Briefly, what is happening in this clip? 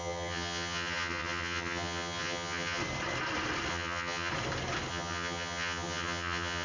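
Coal pouring from a bulk bag into a steam locomotive's bunker.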